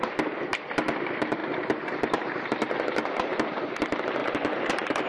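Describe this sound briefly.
Sustained small-arms gunfire: a dense crackle of many shots, with louder single cracks standing out again and again.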